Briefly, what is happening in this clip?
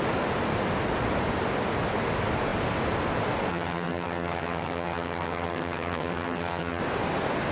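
Distant ocean surf heard from a clifftop overlook: a steady, even wash with no single wave breaking out.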